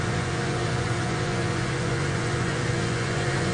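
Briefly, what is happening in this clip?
Mini disc sander built on an old hard drive's spindle motor, running with a steady hum and whir.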